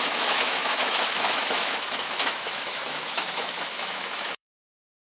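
Rain falling: an even hiss with scattered drop ticks, growing slightly fainter before cutting off abruptly near the end.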